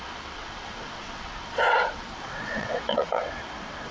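Chef's knife slicing through a smoked venison loin on a bamboo cutting board, with a short rasping sound about two seconds in and then three sharp taps of the blade on the board a second later, the last the loudest.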